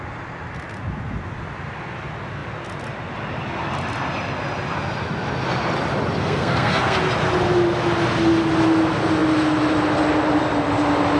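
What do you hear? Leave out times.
An Airbus A310-304's General Electric CF6-80C2 turbofans landing.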